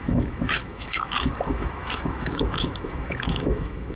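ASMR mock eating sounds of biting and chewing ice: short crisp crunches a few times a second over softer, lower chewing.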